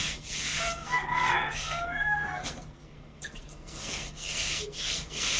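A rag rubbing a wet mud wash onto a mud-plastered wall in quick repeated strokes, about two a second. A rooster crows in the background in the first half.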